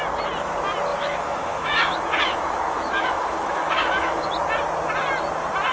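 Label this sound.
gull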